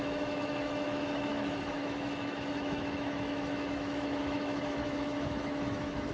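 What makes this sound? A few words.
engine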